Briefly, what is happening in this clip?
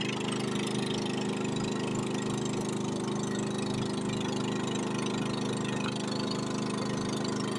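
Small motor boat's engine running steadily while under way.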